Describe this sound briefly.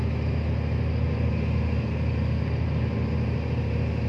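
Komatsu excavator mounted on a cargo ship running with a steady low rumble from its engine and hydraulics as it swings and works a clamshell grab.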